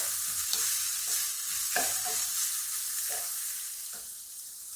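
Wooden spatula stirring crushed coconut masala in a nonstick wok of hot oil, scraping and tapping the pan about once or twice a second over a steady sizzle. The stirring stops about three and a half seconds in, and the sizzle fades.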